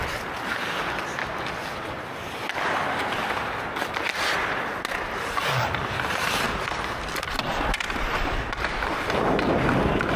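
Ice hockey skate blades scraping and carving on the ice as a player skates, with a steady rushing noise and a few sharp knocks.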